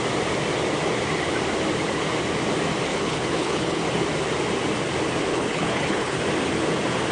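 Steady running noise of a river cruise boat under way: a constant engine drone mixed with the rush of its propeller wake churning behind the stern.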